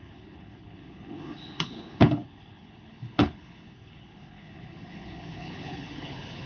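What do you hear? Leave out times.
Laminated wooden dressing-table drawer and cabinet doors being handled.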